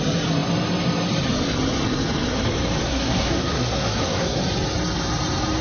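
Small gasoline engine of lawn equipment running steadily under load, its pitch wavering slightly.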